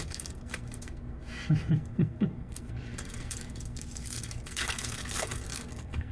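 Trading card pack wrappers crinkling and tearing in irregular crackles as packs are opened.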